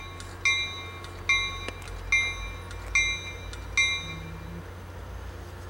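Locomotive bell of an ACE commuter train ringing as the train gets ready to depart: six evenly spaced strikes a little more than one a second, each ringing on and fading, stopping about three and a half seconds in. A steady low engine hum runs underneath.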